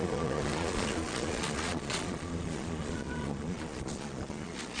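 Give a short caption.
Historic Lisbon electric tram heard from inside the car as it runs along the rails: a steady hum and rumble from the motor and wheels.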